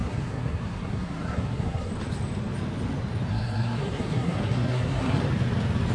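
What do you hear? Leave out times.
Motorcycle and car engines running slowly in close street traffic, a steady low engine hum.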